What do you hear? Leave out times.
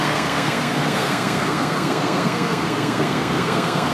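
Steady street noise of vehicle engines and traffic, with faint voices of people talking.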